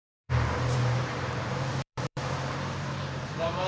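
Steady low engine hum and road traffic noise, with the sound cutting out twice briefly just after two seconds; a man's voice starts near the end.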